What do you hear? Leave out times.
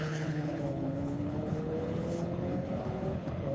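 Drag-racing cars revving and accelerating hard, engine pitch climbing and falling over and over as different cars run.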